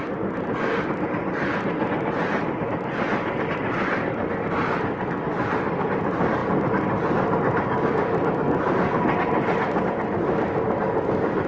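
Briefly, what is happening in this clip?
Bulleid air-smoothed Pacific steam locomotive hauling a passenger train past.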